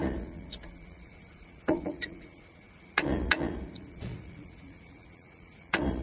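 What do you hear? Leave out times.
Hammer striking a pin punch to stake the pinion nut on a Toyota Landcruiser's rear differential. About ten sharp metal strikes come in ones, pairs and threes, with pauses between.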